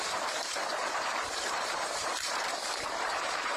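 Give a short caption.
Typhoon wind and rain: a loud, steady rushing noise that swells and dips in gusts.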